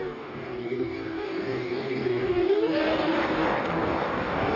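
QAV210 racing quadcopter's brushless motors and propellers whining on a 4S battery. The pitch falls sharply at the start as the throttle comes off, wavers lower, then rises with a surge of rushing prop and air noise about three seconds in.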